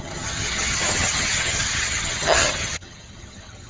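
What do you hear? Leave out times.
Red mullet frying in a pan of hot oil.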